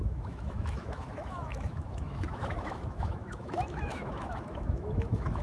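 Sea water splashing and sloshing close to the microphone as a swimmer strokes through small waves, over a steady low rumble.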